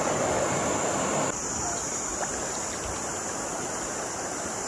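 Mountain stream rushing over rocks in rapids, a steady rush of water. About one and a half seconds in, it cuts abruptly to a quieter, softer flow.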